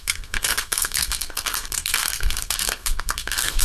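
Plastic Lego minifigure blind-bag packet crinkling as it is handled and squeezed in the hands: a dense run of sharp crackles.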